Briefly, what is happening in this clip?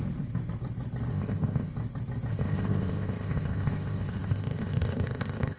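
Motorcycle engine running.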